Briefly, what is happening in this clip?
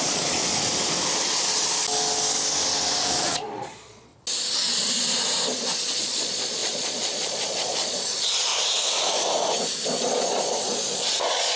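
Pressure washer spraying water onto a car's bodywork.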